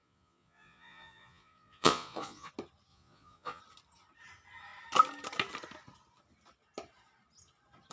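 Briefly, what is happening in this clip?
Axe chopping firewood.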